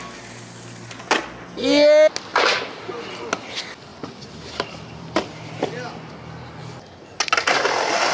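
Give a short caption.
Skateboard urethane wheels rolling on concrete in two long stretches, with many sharp clacks of the deck's tail popping and the board landing.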